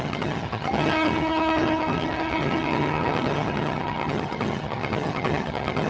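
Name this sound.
train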